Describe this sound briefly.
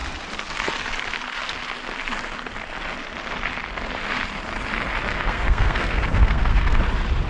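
Mountain bike riding down a dirt and gravel singletrack: tyres crunching over the trail and the bike rattling.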